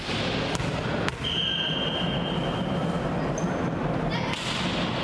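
Volleyball bounced a few times on a sports-hall floor before a serve, then a referee's whistle sounds one steady note for about two seconds. Near the end comes a smack of the ball being hit, over the steady echoing murmur of the hall.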